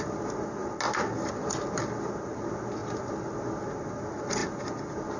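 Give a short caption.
Light clicks and taps of hands handling clear plastic model rocket fins while pressing and lifting a vinyl decal: several short sharp ticks, two of them in quick pairs, over a steady faint hiss.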